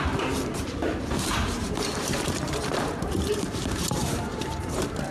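Plastic stretch wrap and packing clothes rustling and crinkling as they are pulled out of a foam shipping box, with scattered light clicks and knocks from handling.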